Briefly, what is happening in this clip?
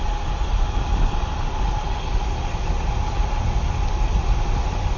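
Wind rushing over an action camera's microphone on a moving road bike.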